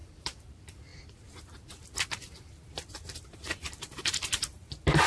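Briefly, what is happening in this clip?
A thin plastic packet of tiny foam beads crinkling in the hands.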